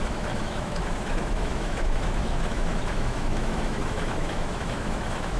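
Steady patter of light rain outdoors, with an uneven low rumble underneath.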